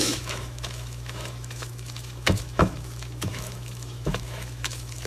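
Pancake batter being stirred by hand in a glass bowl, the mixing utensil knocking against the bowl several times, with a pair of louder knocks about halfway through. A steady low hum runs underneath.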